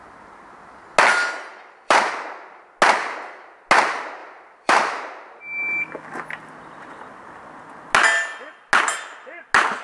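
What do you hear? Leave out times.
Handgun shots fired in strings during a practical shooting stage.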